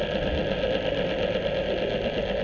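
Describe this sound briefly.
Steady mechanical drone of a boat's engine heard from underwater, muffled by the water.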